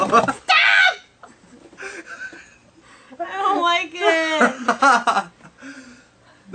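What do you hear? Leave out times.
A man and a woman laughing nervously and letting out squeals and wordless exclamations in several bursts.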